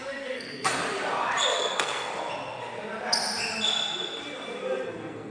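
Badminton rackets striking a shuttlecock three times in a rally, about a second apart, each hit sharp and echoing in the hall. Short high squeaks of shoes on the court floor come between the hits, and voices murmur underneath.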